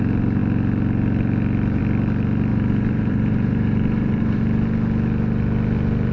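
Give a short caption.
2017 Indian Scout Bobber's V-twin engine running steadily at cruising speed under the rider, a constant engine note with wind rush over it.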